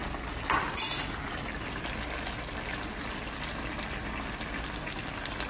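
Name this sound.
simmering pan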